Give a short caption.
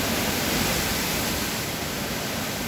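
Rough sea surf breaking and churning over rocks, a continuous rushing wash.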